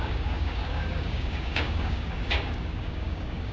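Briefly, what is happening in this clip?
Outdoor background noise.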